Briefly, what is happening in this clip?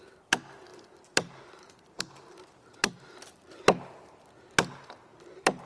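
Gransfors Bruks Mini Hatchet chopping into a log.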